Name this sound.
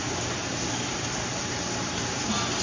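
background noise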